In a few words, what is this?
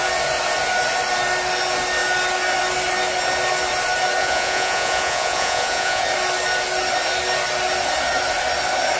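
heat gun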